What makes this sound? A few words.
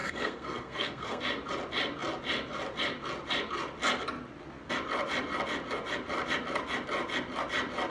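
metal file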